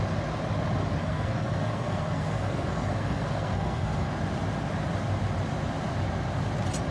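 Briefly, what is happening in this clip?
Steady running drone of an idling fire engine, even and unchanging.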